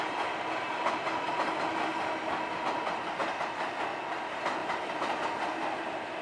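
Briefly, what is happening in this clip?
Electric multiple-unit passenger train passing on the line, its wheels clacking over the rail joints in quick repeated beats under a steady hum.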